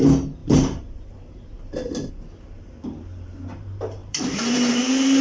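A few knocks and clunks as the blender jar loaded with ice and mango margarita mix is handled and set onto its base, then about three-quarters of the way through the countertop blender switches on suddenly and runs steadily, blending the ice.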